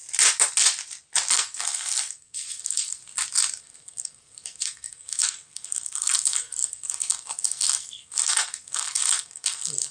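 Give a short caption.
Plastic bubble wrap crinkling and rustling in quick crackly spells as hands fold it around a paper package.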